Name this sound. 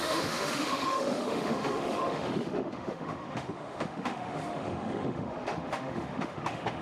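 steam train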